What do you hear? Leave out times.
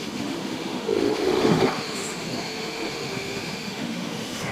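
Busy street noise with indistinct background voices and traffic.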